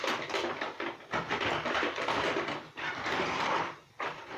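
Plastic toy parts and a cardboard toy box being handled: irregular rustling with sharp clicks and knocks.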